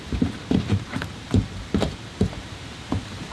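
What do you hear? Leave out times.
Hard shell of a whole cooked lobster being handled.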